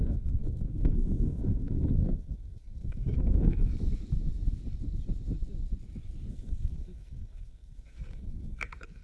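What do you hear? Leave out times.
Wind buffeting an outdoor action camera's microphone.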